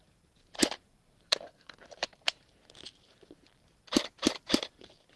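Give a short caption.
Airsoft electric rifle (G&G F2000) firing.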